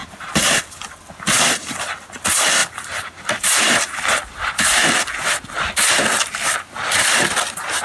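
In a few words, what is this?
snow shovel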